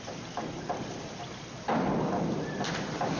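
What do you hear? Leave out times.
Steady background noise of an indoor pool hall.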